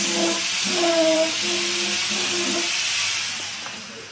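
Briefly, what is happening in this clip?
A power tool runs with a steady hiss and hum.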